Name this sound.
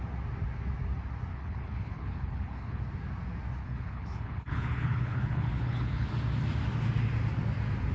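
road traffic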